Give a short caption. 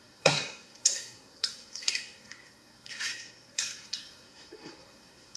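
Kitchen prep sounds while a boxed chocolate cake batter is made: a string of sharp clinks and taps of a measuring cup, eggs and utensils against a glass mixing bowl.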